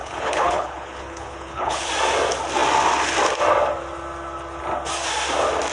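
Forestry harvester with a Waratah H414 head working a pine stem: the machine's engine and hydraulics run steadily under repeated swells of hissing and scraping noise as the head grips and processes the stem.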